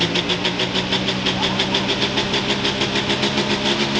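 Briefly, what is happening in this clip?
Super stock diesel pickup engine under full load pulling a weight sled. Its pitch dips briefly.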